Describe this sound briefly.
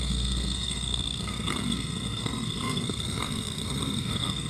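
Mini motorcycle (pit bike) engine idling steadily on a starting grid, heard from a camera mounted on the bike.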